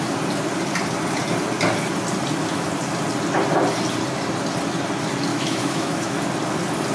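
Steady rushing background noise, like water running from a tap, with a few light clicks. The loudest is a short clatter about three and a half seconds in.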